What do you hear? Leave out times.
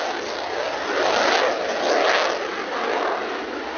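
Twin J79 turbojets of an F-4EJ Kai Phantom II on its takeoff run.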